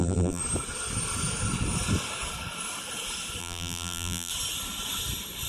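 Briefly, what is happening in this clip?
Eurocopter EC-135's twin turbine engines spooling up during engine start, a high whine rising steadily in pitch over a steady rushing turbine noise.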